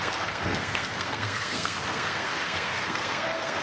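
Ice hockey game sound at rink level: a steady hiss of skates scraping and carving the ice, with no loud stick or puck hits.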